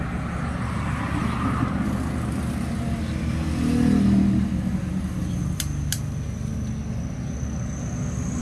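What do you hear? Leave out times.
Road traffic.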